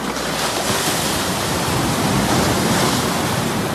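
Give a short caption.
Ocean surf breaking on a sandy beach.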